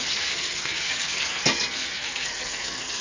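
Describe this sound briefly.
Whole shrimp and sliced green chilies sizzling in hot oil in a metal wok. They are stirred with a metal spatula that clicks and scrapes against the pan now and then.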